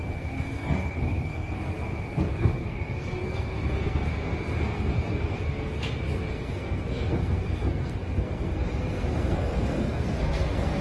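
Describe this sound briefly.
Moscow metro 81-775/776/777 train: the door-closing warning beeps end, the doors shut with a couple of sharp clicks, and the train pulls away. Its traction inverter whine rises steadily in pitch over the wheel and carriage rumble, which grows louder as it speeds up.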